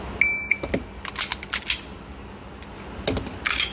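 Shot timer giving its start beep for a table-start pistol drill, a short steady beep about half a second in. Then the clicks and clatter of the pistol being snatched up and readied, and a few sharp cracks near the end as it fires.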